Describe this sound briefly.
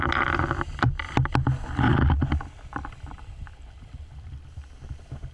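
Scuba divers' exhaled air bubbling out of their regulators, heard underwater through a camera housing over a steady low rumble.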